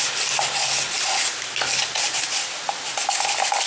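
Focusing helicoid of a Leica Hektor lens being turned by hand, giving a faint light rubbing with scattered small ticks. The focus runs quietly.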